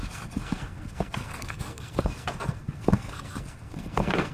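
Meat cleaver slicing raw pork belly, its blade knocking on a wooden chopping board in irregular strokes a few times a second, loudest about four seconds in.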